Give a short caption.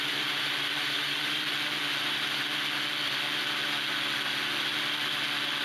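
Hexacopter's electric motors and propellers whirring steadily in flight, heard close up from the airframe, with a hum of several steady tones over a high hiss.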